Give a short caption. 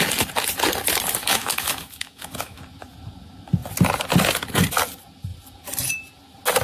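Hands packing dry cat kibble.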